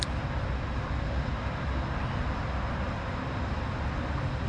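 Steady low outdoor background rumble, with one brief high click about a third of half a second in.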